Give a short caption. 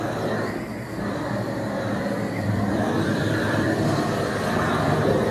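A motor running steadily with a low hum and a dense, even noise over it.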